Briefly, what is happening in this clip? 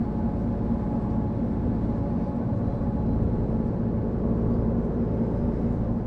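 Mercedes-Benz O 530 G Citaro articulated bus under way, its diesel engine and ZF automatic gearbox running.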